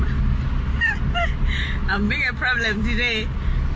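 A woman talking inside a car, over the steady low rumble of the car's cabin noise.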